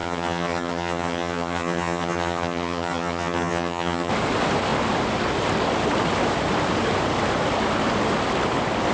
福興村, Ji'an Township - Streams
Streams of sound, Very Hot weather
Zoom H2n MS+XY